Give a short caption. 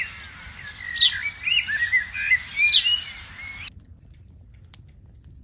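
Small birds chirping in repeated short rising calls.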